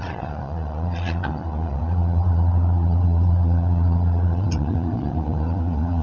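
Floor jack being worked under a car's rear axle, its steel parts giving a few sharp metallic clicks, over a low steady drone that swells in the middle and eases off.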